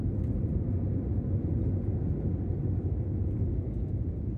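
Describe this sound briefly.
Airbus A320-family airliner's landing rollout heard from inside the cabin.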